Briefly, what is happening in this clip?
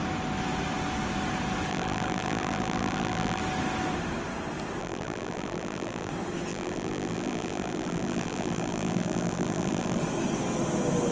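London Underground Central Line 1992 tube stock trains running through the station, with steady wheel-on-rail noise and the whine of the electric traction motors.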